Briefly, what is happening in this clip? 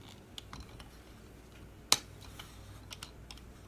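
Plastic clicks and snaps from a Transformers Allspark Tech Bumblebee figure as its cube is pressed into the chest and the chest panel is closed over it.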